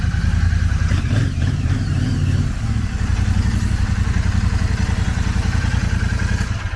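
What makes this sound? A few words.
motorcycle engine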